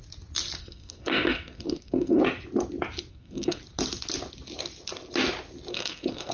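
Plastic shrink-wrap being picked at, torn and crinkled off a pack of batteries, in irregular short crackles with pauses between them.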